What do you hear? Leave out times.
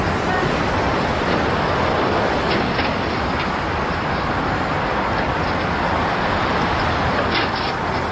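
Steady road traffic noise, the even hum of vehicles passing.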